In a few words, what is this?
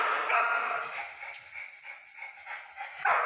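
dog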